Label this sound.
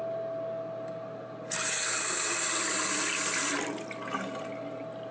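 faucet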